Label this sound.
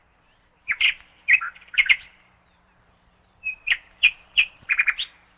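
bird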